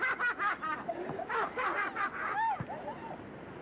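A person laughing in short, quick bursts, in two runs, dying away about three seconds in.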